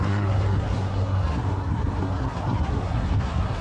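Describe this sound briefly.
Wind rumbling on the microphone.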